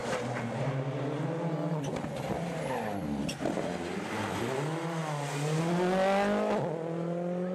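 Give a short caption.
Rally cars accelerating hard along a stage, the engine note climbing in pitch and dropping sharply at each gear change, several times over, with a few sharp cracks at some of the shifts.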